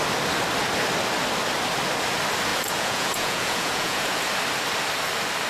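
Steady wash of ocean surf on the beach, an even rushing noise that does not let up.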